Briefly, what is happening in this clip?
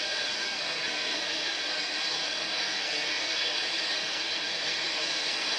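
Freight train tank cars rolling past: a steady hiss and rumble of steel wheels on the rails.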